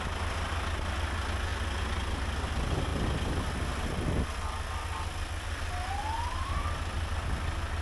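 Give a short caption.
Heavy diesel engine of a Jelcz military tractor truck idling with a steady, pulsing low rumble.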